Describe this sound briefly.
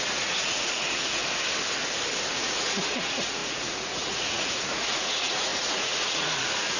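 Straight-line thunderstorm winds driving heavy rain: a loud, steady rush of wind and rain.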